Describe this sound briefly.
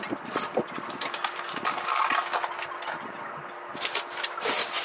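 Knocks, clicks and scrapes of household objects being picked up, set down and moved.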